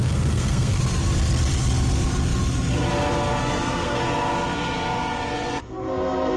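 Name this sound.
train horn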